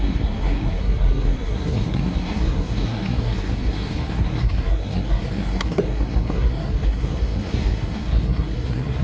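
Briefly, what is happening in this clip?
Steady wind rushing over the microphone with road noise, as heard while riding a road bike at speed.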